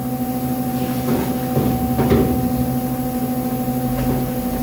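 Steady electrical hum with a few faint clicks, and a sharp knock near the end.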